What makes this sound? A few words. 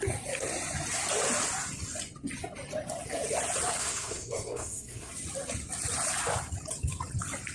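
sea waves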